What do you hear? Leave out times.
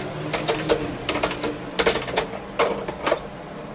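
Metal hand plane shaving a wooden knife blade in quick, short strokes.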